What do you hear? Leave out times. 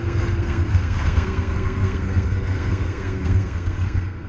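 Motorcycle engine running steadily at highway cruising speed, with wind noise on the microphone.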